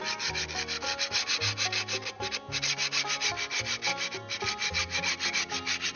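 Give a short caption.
Rapid back-and-forth scraping of a steel hand scraper along the edge of an Austrian scythe blade, metal rasping on metal in long runs of quick strokes.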